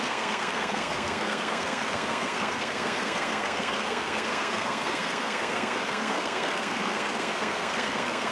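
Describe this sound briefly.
Shallow mountain stream running over rocks, a steady rushing of water.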